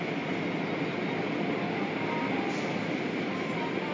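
Automatic tunnel car wash running: a steady rushing noise of rotating brushes and water spray, heard through the glass of a viewing window, with a brief hiss about two and a half seconds in.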